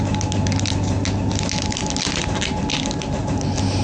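Foil wrapper of a Pokémon booster pack crinkling and tearing in short, irregular crackles as it is worked open by hand, without scissors.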